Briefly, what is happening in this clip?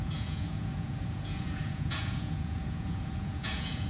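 Commercial kitchen sound: a steady low machine hum with a faint steady whine above it, broken by scattered clatters and knocks of metal pots, bowls and utensils.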